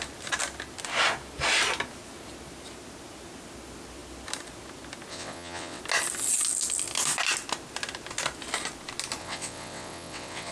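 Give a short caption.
Scattered clicks and taps of long fingernails and hard plastic parts being handled while a nail-stamper kit is unpacked.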